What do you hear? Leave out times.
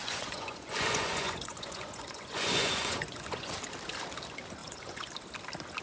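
Small stream trickling steadily and faintly.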